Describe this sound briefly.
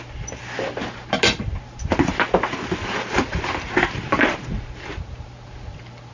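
Cardboard shipping box being opened by hand.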